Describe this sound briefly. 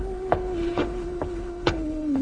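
A low buzzing drone whose pitch slowly wanders up and down.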